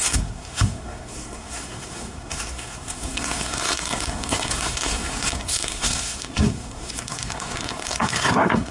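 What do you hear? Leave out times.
Plastic film and prepreg backing being peeled, smoothed and handled: irregular crinkling and tearing noises with scattered sharp clicks.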